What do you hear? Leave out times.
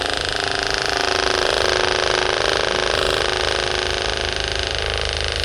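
Toloco percussion massage gun running against the upper back: a steady motor whine over a fast, even hammering buzz.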